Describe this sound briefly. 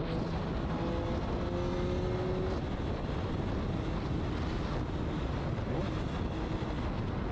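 Yamaha sport bike's engine running at freeway speed under heavy wind rush over the microphone.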